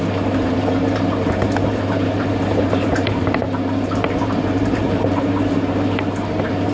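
Copper pot still running during a brandy distillation: steady boiling, liquid sound over a constant low hum, with several sharp ticks in the middle.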